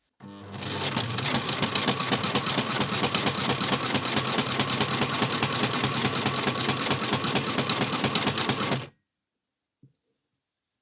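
Electric domestic sewing machine running steadily for about nine seconds, stitching a folded fabric strip with a fast, even rhythm of stitches, then stopping abruptly.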